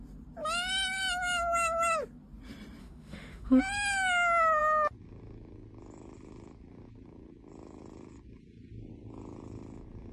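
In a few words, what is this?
cat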